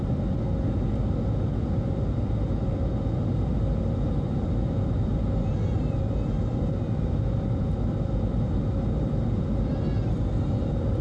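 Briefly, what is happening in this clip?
Airbus A320neo jet engines and airflow heard from a cabin seat over the wing during climb after takeoff: a steady, even rumbling noise with a constant tone running through it.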